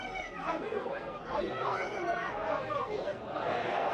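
Several voices shouting and talking over one another at a football match, the loud, excited chatter of spectators or players during an attack.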